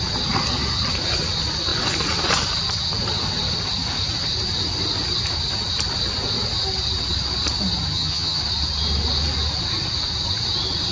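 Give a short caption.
Steady high-pitched drone of an insect chorus, unbroken throughout, with a few faint clicks.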